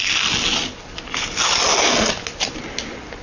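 Masking tape being peeled off a freshly painted part: two rasping pulls, the second one louder, followed by a few light clicks as the part is handled.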